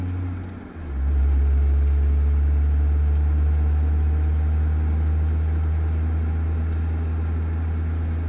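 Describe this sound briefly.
Stock exhaust of a Toyota Supra 2.5GT's 2.5-litre straight-six, a low, steady drone at low revs under light throttle.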